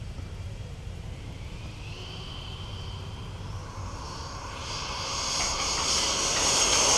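Freewing F-14 radio-controlled jet's electric ducted fans whining, the whine building and growing much louder over the last few seconds as the jet accelerates down the runway on its takeoff roll.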